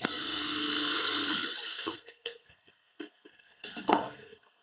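Industrial single-needle sewing machine running for about two seconds as it stitches a dart in blouse fabric, then stopping; a few short clicks and fabric rustles follow as the piece is pulled from under the needle.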